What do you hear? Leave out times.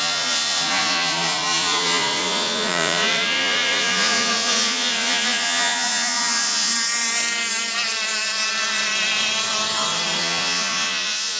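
Small engines of radio-controlled racing boats running at full throttle, several at once, a steady high-pitched whine.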